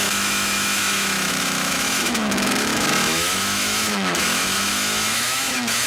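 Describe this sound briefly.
Small two-stroke engine running through a home-welded expansion pipe with a wastegate hole, its revs swinging up and down unevenly again and again. It responds and revs only a little as the hole is manipulated, which is really weird behavior.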